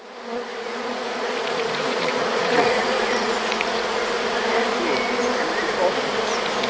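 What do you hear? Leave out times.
Honeybee swarm buzzing: a dense, steady hum of many bees in the air around a newly hived swarm.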